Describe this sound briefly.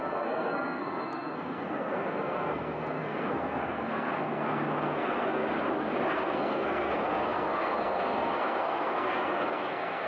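Lockheed C-130 Hercules' four Allison T56 turboprop engines droning on the landing approach.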